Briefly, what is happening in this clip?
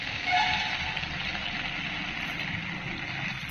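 Cooking oil sizzling steadily in a wok (kadhai) as freshly poured oil heats over leftover turmeric-coated prawn residue.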